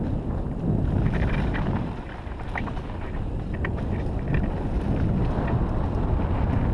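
Wind buffeting the microphone of a camera on a downhill mountain bike rolling fast down a dirt trail, with scattered small rattles and clicks from the bike over the bumps. The noise eases briefly about two seconds in.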